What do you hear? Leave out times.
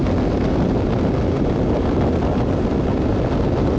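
Wind buffeting the microphone of a camera on a sport motorcycle at riding speed, with the engine's steady drone underneath.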